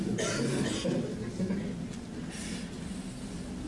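Audience in a hall murmuring as laughter dies away, with a loud cough about half a second in and a fainter one later.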